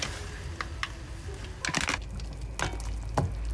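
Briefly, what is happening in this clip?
Kitchen clatter of cooking in a stainless steel saucepan: irregular sharp clinks and knocks as ingredients and utensils touch the pot.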